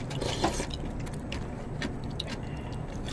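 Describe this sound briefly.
Soft eating sounds: a spoon and chopsticks clicking in plastic tubs of pork-bone soup, with broth being sipped, over a steady low hum.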